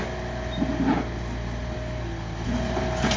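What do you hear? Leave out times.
Mini excavator's engine running steadily under load, with a held hydraulic whine as the boom swings back from the truck and lowers the bucket.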